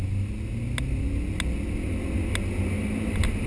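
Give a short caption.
Subaru Impreza's flat-four engine heard from inside the cabin, running with a heavy low drone and revving up under acceleration several times, with scattered sharp ticks and knocks.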